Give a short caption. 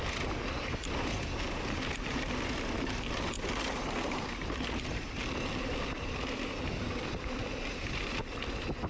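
Mountain bike riding down a dirt trail: tyre rumble, frame and drivetrain rattle with scattered clicks, and wind on the microphone.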